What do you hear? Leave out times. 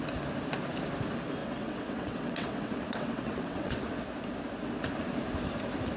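Computer keyboard keys and mouse buttons clicking at irregular intervals, sometimes two or three in quick succession, over a steady low background hum.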